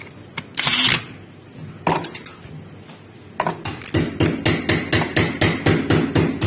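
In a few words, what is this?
power screwdriver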